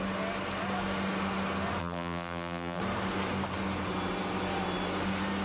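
Heavy construction machinery engine running steadily, a constant low drone with a few faint clicks.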